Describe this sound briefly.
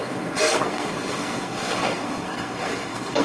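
Utility knife blade slicing through leather along a ruler on a cutting mat.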